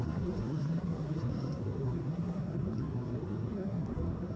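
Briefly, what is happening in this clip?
Nissan NV200 van driving, its engine and tyre noise heard from inside the cabin as a steady low drone with road rumble.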